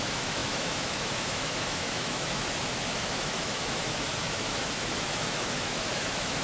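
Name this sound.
waterfall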